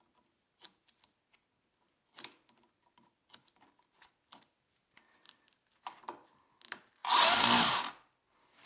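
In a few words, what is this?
drill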